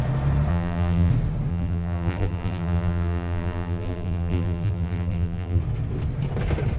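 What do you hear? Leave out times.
Mercedes-Benz SK 1722 tipper's diesel engine idling. It is first heard by the radiator at the front, with a lot of hiss.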